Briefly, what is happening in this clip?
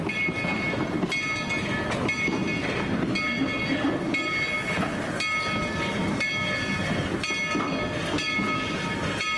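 Tweetsie Railroad No. 190, a narrow-gauge steam locomotive, moving slowly past with its train, its exhaust chuffing at a slow, even beat.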